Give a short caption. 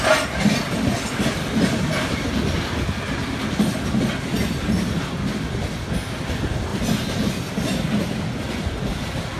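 Long freight train of open-top hopper cars passing close by: steady rumble and clickety-clack of the wheels over the rail joints.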